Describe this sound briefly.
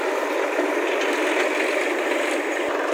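Diesel engines of a farm tractor and a JCB backhoe loader running steadily.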